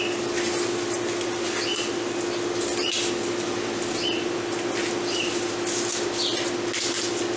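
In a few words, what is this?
bird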